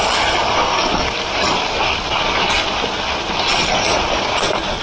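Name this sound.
e-bike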